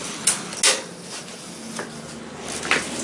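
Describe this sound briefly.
Scattered sharp clicks and knocks of things being handled.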